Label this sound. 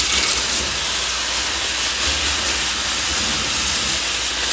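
water tap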